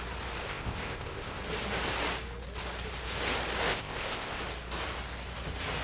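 Packaging rustling and crinkling as items are handled and pulled out of a box, in several louder swells a second or two apart.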